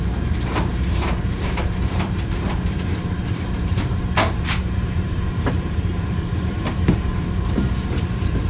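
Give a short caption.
Steady low drone of the sportfishing boat's machinery, with a few sharp clicks and knocks through it.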